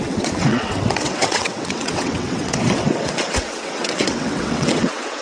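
Footsteps crunching and rustling through a thick layer of storm-stripped leaves and broken twigs: an irregular run of sharp crackles and snaps.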